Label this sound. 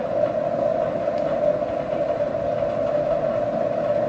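hum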